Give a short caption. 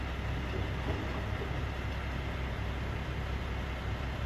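Heavy diesel machinery running with a steady low rumble, with irregular clattering over it.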